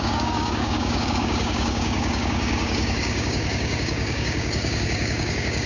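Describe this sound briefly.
Single-cylinder diesel engine of a công nông farm truck running with a fast, even chug.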